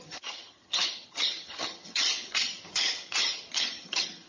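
Wooden pepper mill grinding black peppercorns: short rasping ratchet strokes, one with each twist of the mill, repeating about every half second from about a second in.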